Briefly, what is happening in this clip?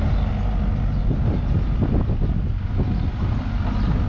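Volvo EC55D midi excavator's diesel engine running steadily while the machine tracks and works its boom.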